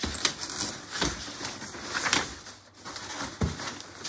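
Joolz Aer+ stroller seat fabric rustling as it is slid off the frame, with a few light clicks and knocks of the seat boards against the frame bars, the sharpest near the end.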